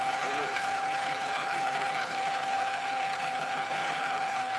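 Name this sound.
model boat motor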